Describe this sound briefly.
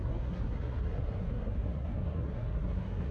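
Wind buffeting the microphone.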